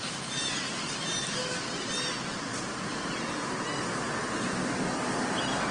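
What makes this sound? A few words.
outdoor ambience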